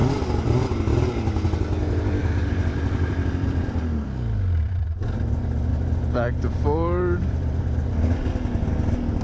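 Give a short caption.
2004 Polaris RMK 800 snowmobile's two-stroke engine running under way.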